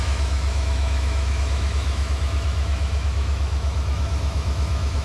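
Diesel freight locomotives running past at close range: a loud, low engine rumble that pulses quickly and evenly, with the first covered hopper cars rolling by near the end.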